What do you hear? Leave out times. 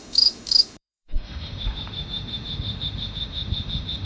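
Night crickets chirping, in two stretches.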